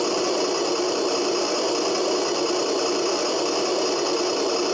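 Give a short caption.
Homemade RC tractor running.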